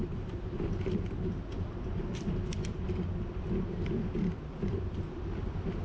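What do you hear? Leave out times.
Bicycle riding over paving tiles and a paved walkway, recorded from the moving bike: a steady low rumble.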